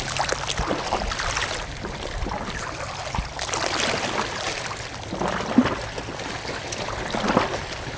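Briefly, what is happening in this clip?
Running water flowing and splashing, with irregular gurgles and small splashes throughout.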